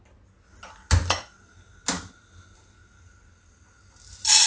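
Two short knocks of cookware, then dry split pigeon peas (toor dal) pouring from a plate into an empty nonstick kadai: a loud, even rush of grains hitting the pan that starts near the end.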